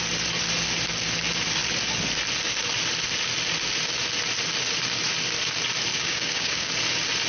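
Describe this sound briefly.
Two New York strip steaks and chopped garlic searing in a hot pan: a steady sizzle.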